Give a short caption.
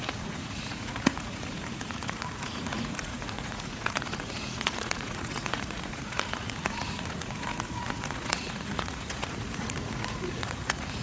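Steady rain falling, with many small sharp drop taps over an even hiss.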